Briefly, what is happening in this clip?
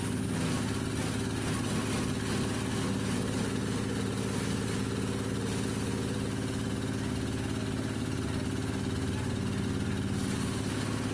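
Motor-driven grass chopper (chaff cutter for livestock feed) running steadily on its small engine while its blades cut fresh grass fed into the hopper.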